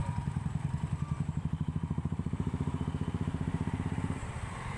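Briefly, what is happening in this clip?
Motorcycle and scooter engines running close by, a steady low throbbing exhaust beat.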